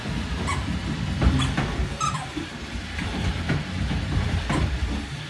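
Roomba robot vacuum running, a steady whirring hiss with a low hum, with scattered light clicks and taps.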